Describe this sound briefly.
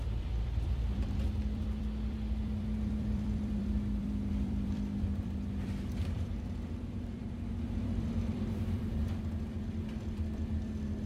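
Scania DC9 diesel engine and ZF Ecomat automatic gearbox of a Scania OmniCity bus heard from inside the passenger saloon while under way.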